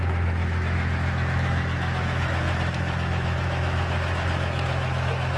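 Diesel engine driving a sawmill, running steadily with a deep, even hum.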